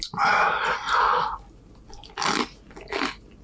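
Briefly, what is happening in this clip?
Close-miked eating: wet chewing, biting and soft crunches of French fries and burger, with many small mouth clicks.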